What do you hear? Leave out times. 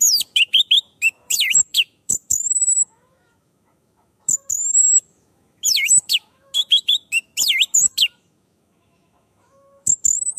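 Orange-headed thrush (anis merah) singing in about eight short bursts of fast, rich warbling, mixed with high clear whistled notes.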